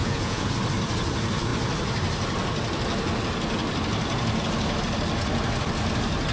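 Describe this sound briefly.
Seed-cleaning machine (winnowing fan with sieves) running steadily while cleaning lupin seed: a loud, even mechanical noise without a break.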